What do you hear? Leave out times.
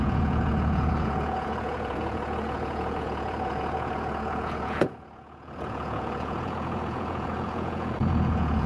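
Cummins 5.9-litre inline-six turbo-diesel of a 2000 Dodge Ram 2500 running, a steady low diesel drone.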